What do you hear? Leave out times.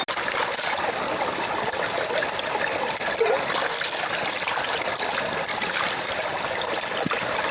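Shallow stream trickling and splashing around a cow's head as a knife scrapes its hide.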